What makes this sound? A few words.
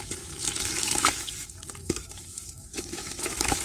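crumbling dirt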